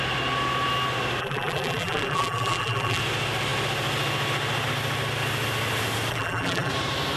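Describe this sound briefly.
A C class diesel-electric locomotive, a turbocharged EMD V16, passes with a deep engine drone and a steady high whine.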